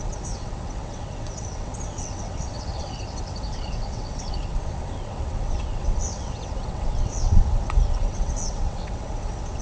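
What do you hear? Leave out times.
Small birds chirping over and over in the background above a low steady rumble.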